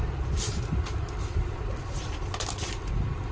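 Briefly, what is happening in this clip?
Scattered light clicks and knocks of a plastic electric iron and its cord being handled on a worktable, over a steady low rumble.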